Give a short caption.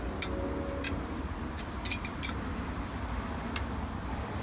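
Small sharp clicks of metal parts being handled as an AC recharge hose's tap valve is screwed onto a can of R134a refrigerant, over a steady low rumble.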